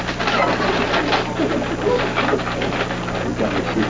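Wrapping paper crinkling and rustling as a present is unwrapped, with soft murmured voices and a steady low hum underneath.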